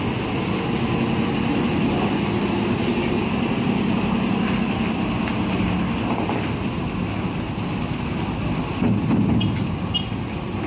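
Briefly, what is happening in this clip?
Heavy diesel truck engines running steadily as loaded trucks pass slowly in a line.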